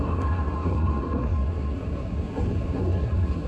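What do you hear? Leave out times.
JR 485-series electric train running along the line, heard from inside the driver's cab as a steady low rumble with light, irregular clicks from the rails.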